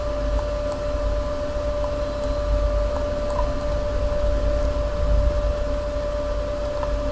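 Steady electrical hum and low room noise, with a few faint mouse clicks scattered through it.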